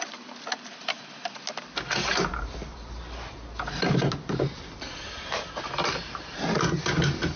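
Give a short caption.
Small wooden pieces and hand tools being handled on a workbench: scattered clicks, taps and rubs.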